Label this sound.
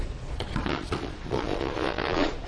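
handling noise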